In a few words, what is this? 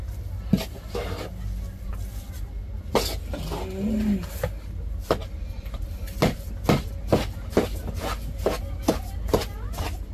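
spoon and bowl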